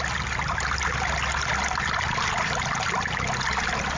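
Steady background hiss and low hum, with light scattered clicks and rustling of fingers handling the netbook's plastic case and ribbon cables.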